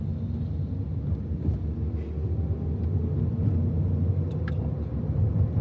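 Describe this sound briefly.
Car road and engine noise heard inside the cabin while driving. A low rumble gets steadily louder and an engine tone slowly climbs in pitch as the car picks up speed.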